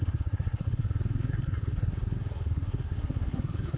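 Motorcycle engine running with an even, low pulsing beat as the bike pulls away and rides on.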